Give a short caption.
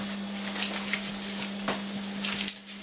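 A puppy's claws clicking and pattering on a tile floor as it scampers about, over a steady hum.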